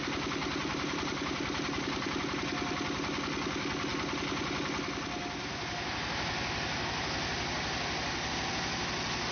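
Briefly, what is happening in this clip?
Sawmill machinery running steadily: the stationary engine that drives a bandsaw mill, with the bandsaw working on the log.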